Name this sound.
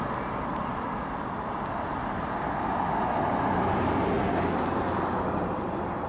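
road traffic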